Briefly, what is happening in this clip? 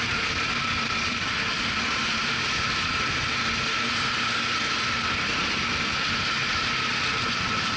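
The four-stroke single-cylinder engine of a 2004 KTM 400 EXC enduro motorcycle, running steadily while riding, heard from the bike's on-board camera.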